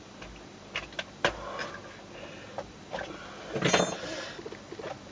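Small plastic clicks and scrapes from a plastic spudger prising at the tight control knobs of a Pioneer DDJ-T1 DJ controller. There is a louder scraping rustle about four seconds in.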